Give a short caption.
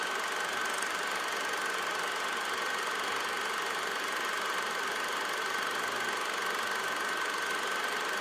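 Steady mechanical running noise with a constant high whine and a faint low hum.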